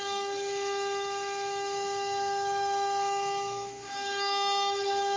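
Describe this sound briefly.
CNC router spindle whining steadily at high speed while a V-bit carves a pattern into a wooden door panel, with the hiss of the cut rising and falling as the tool moves.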